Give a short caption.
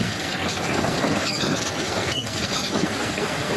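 Steady rush of wind and water aboard a sailing ship under way in a strong wind.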